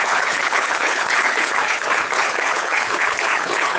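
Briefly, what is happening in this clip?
Audience applauding loudly, a dense steady patter of many hands clapping.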